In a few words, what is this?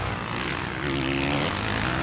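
dirt bike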